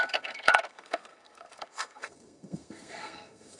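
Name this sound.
clothing rustle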